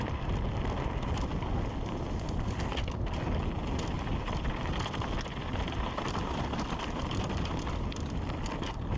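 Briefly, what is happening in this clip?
Mountain bike descending rough singletrack at speed: wind buffeting the camera microphone over the rush of tyres on grass and dirt, with the bike rattling and knocking over bumps throughout.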